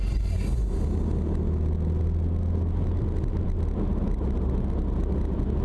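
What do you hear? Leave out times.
Steady road noise of a car driving at speed, heard from inside the cabin.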